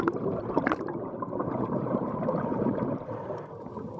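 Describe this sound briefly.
Underwater scuba breathing.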